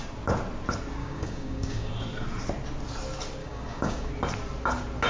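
A metal spoon stirring a dry flour and spice mix in a stainless steel bowl, with a soft scraping and sharp clinks of the spoon against the bowl, coming about twice a second near the end.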